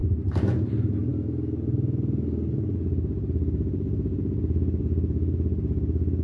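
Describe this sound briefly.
Honda 300EX ATV's single-cylinder four-stroke engine running steadily.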